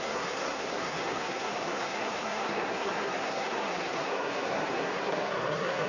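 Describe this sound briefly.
Budd-built R32 New York City subway train moving along the station platform: a steady, loud din of steel wheels on rail.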